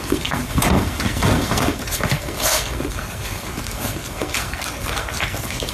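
Mother dog and her 4½-week-old puppies shuffling on fleece bedding while the puppies nurse: faint scuffles and clicks, a few louder soft knocks between a half and one and a half seconds in, and a short hiss about two and a half seconds in.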